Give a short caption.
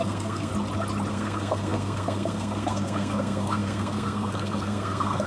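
Steady trickling and bubbling water from an air-driven aquarium sponge filter, over a steady low hum.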